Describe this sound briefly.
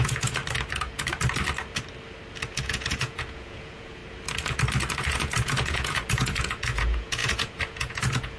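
Typing on a retro mechanical keyboard with round, typewriter-style keycaps.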